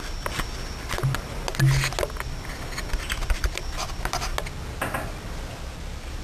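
Handling noise: irregular light clicks and taps, with a few sharper knocks in the first half, as a pistol crossbow and the camera are handled close over a cloth.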